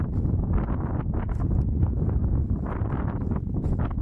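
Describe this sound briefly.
Strong gusty wind buffeting the microphone, a loud, uneven low rumble with irregular thumps.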